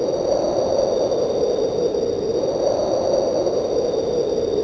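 Amiga demo soundtrack: a wind-like rushing noise, centred in a low-mid band that slowly swells and ebbs, with faint steady high tones above it.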